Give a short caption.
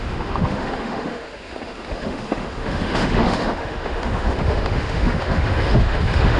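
Mountain bike riding down a dirt and rock singletrack: tyres running over the ground and the bike rattling over bumps in quick sharp clicks, with wind buffeting the handlebar-mounted camera's microphone.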